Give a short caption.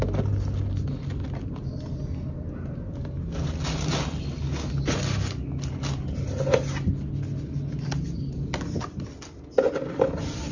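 Tissue paper and packaging rustling as a pair of leather loafers is handled and set in their box, in several short spells with a few sharp taps, over a steady low hum.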